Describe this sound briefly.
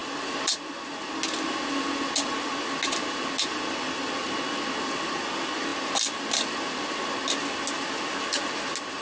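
Metal pin curl and duckbill hair clips clicking as they are unclipped and taken out of set hair.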